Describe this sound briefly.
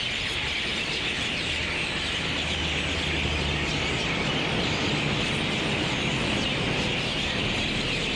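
A large flock of small birds chattering in street trees as they gather to roost for the night: a loud, continuous din of shrill calls with no break.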